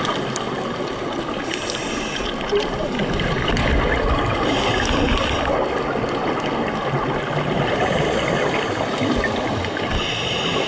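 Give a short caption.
Scuba diver's breathing heard underwater.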